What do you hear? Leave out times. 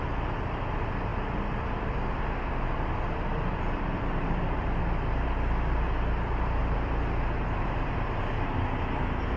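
DAF CF85 tractor unit's Paccar MX 410 hp inline-six diesel idling steadily, with a deep low rumble.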